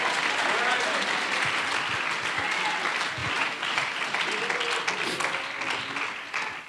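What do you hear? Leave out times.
Congregation applauding, with a few voices calling out among it.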